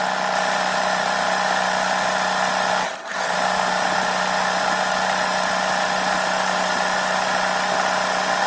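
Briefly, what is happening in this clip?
Usha Stitch Magic electric sewing machine running steadily as it stitches a dense decorative embroidery pattern.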